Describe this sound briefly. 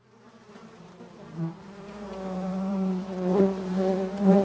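A fly buzzing.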